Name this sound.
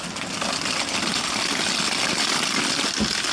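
toy stroller wheels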